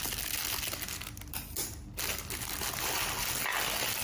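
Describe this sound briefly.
Plastic packaging crinkling and rustling as scissors cut through a black plastic mailer bag wrapped in clear tape and hands tear it open, with irregular crackles and sharp snips.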